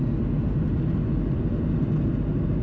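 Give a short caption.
Steady low rumble of a Boeing 737-800's CFM56 engines heard inside the cabin from a window seat, even and unbroken throughout.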